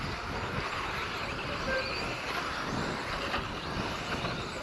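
Radio-controlled model trucks racing around a track, faint beneath steady wind rumble on the microphone.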